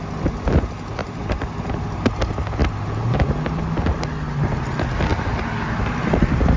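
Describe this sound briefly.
Wind buffeting the microphone over road and tyre noise from pickup trucks at highway speed, with irregular flapping thumps throughout.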